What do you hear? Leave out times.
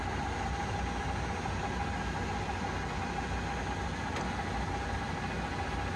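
LeBlond 34 x 120 engine lathe running steadily.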